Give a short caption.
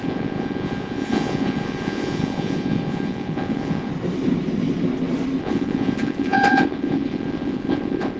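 Class 150 Sprinter diesel multiple unit running along the line: a steady underfloor diesel engine drone under wheel-on-rail rumble, with a few sharp clicks of the wheels over the track.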